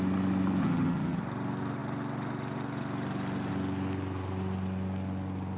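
Petrol walk-behind lawn mower's small engine running steadily as the mower is pushed across grass, a little quieter from about a second in.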